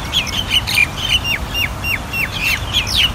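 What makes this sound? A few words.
bird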